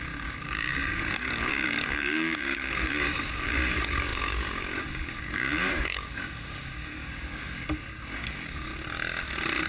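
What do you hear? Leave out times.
Dirt bike engine ridden on a rough trail, its note rising and falling as the throttle opens and closes.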